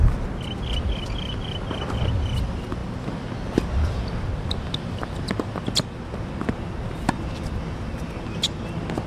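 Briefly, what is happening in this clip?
Tennis balls struck by rackets and bouncing on a hard court during rallies.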